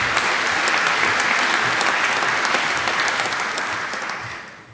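Audience applauding a graduate crossing the stage, the clapping dying away about four and a half seconds in.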